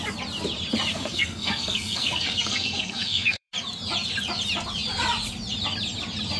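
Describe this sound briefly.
A crowd of young chicks peeping without pause: a dense chorus of short, high cheeps that fall in pitch, broken by two brief cut-outs.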